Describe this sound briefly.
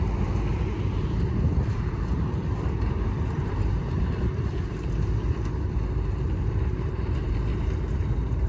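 CLAAS Mega 204 combine harvester running steadily under load as it harvests dry flint corn, its engine and threshing machinery making an even, unbroken drone with a faint steady hum.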